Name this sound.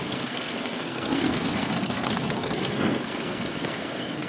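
motorcycle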